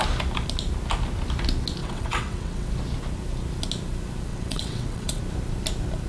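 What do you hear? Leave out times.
Computer keyboard keys and mouse buttons clicking, a dozen or so short clicks at irregular intervals, as keyboard shortcuts and selections are made in 3D modelling software.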